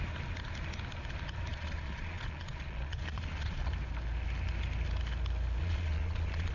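Inside a semi-truck's cab at highway speed in the rain: a steady low drone of engine and tyres that grows a little louder about halfway through, with scattered small ticks of raindrops hitting the windshield.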